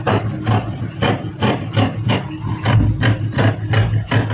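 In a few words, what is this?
scissors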